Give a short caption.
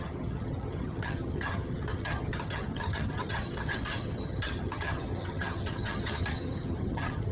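A small beet being sliced thin on a handheld red plastic mandoline.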